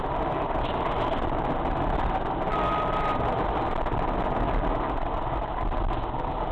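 Tyne and Wear Metro train running along the track, a loud steady rumble of wheels on rails heard from inside the car, with a brief high tone about two and a half seconds in.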